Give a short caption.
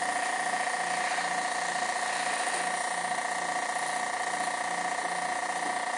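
Small airbrush compressor running with a steady whine over a hiss of air.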